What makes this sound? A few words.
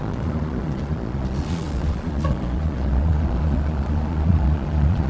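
bus engine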